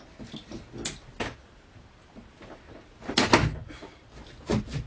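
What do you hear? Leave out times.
Scattered knocks, taps and bumps of wooden tongue-and-groove wall planks being pressed and tapped into place by hand.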